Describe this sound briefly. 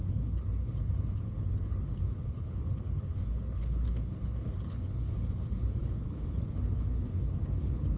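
Car in motion on an expressway: steady low road and engine rumble.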